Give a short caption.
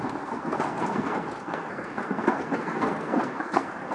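Hailstorm: hailstones pelting down on the street and the cars parked along it, a loud, steady clatter of countless small impacts.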